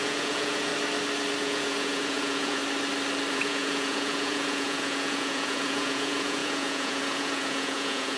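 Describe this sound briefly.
A 2004 Nissan Quest's 3.5-litre VQ35 V6 engine runs steadily at raised revs.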